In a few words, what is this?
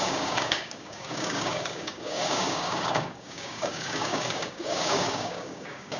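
machine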